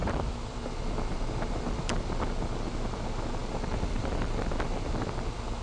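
Outdoor unit of a 2004 Goodman 10 SEER 3.5-ton heat pump running in heating mode with frost building on its lines: a steady low rumble, with the fan's air buffeting the microphone. A single sharp click about two seconds in.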